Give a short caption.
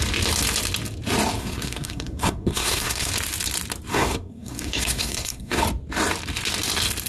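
Crunchy slime packed with microfloam and bingsu beads being squeezed and kneaded by hand, crackling and crunching with each squeeze.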